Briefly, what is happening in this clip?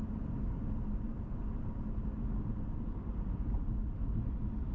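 Car driving: a steady low rumble of road and engine noise that does not let up.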